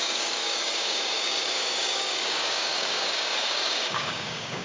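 Portable jobsite table saw running at full speed, its blade cutting a strip of teak-and-holly plywood floorboard, a loud steady whine. About four seconds in the high whine drops away and the sound begins to fade.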